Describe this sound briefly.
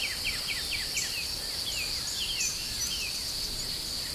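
Outdoor ambience of a steady high insect trill with birds chirping in quick descending runs.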